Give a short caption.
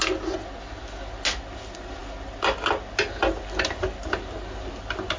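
Screwdriver taking two screws out of the plastic top cover of a Brother sewing machine: scattered light clicks and taps of the tool in the screw heads and against the plastic, in a few quick clusters.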